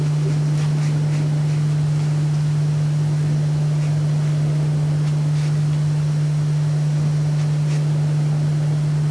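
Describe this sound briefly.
A steady low hum.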